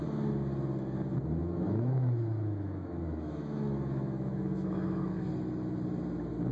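2011 Mitsubishi Lancer Evolution X GSR's turbocharged 2.0-litre four-cylinder engine, fitted with a cat-back exhaust, running just after start-up and revved in two short throttle blips, about two seconds in and near the end, the pitch rising and falling back each time. Heard from inside the cabin.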